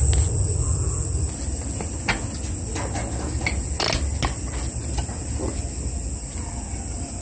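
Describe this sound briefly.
A steady high-pitched tone with scattered sharp clicks over a low rumble.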